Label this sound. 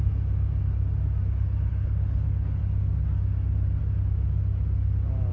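machinery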